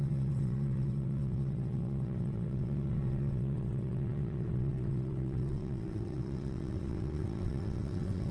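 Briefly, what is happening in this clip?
Car interior noise while cruising: a steady low engine and road rumble with an even-pitched hum.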